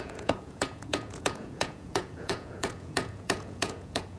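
Soft-faced hammer lightly tapping a new wheel seal into a semi truck wheel hub, even sharp taps about three a second. The taps are worked around the seal's rim to drive it in evenly without damaging the two-piece seal.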